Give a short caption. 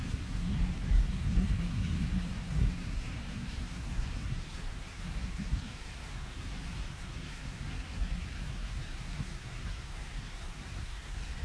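Wind buffeting the microphone.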